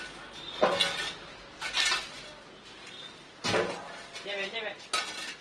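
Several sharp metallic clanks and scrapes, about one a second, as an iron rod pokes and rakes burning firewood and embers under a large biryani cooking pot on a brick wood-fired hearth.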